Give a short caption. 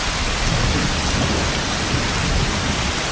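Steady heavy rainfall with thunder rumbling in several low, rolling swells.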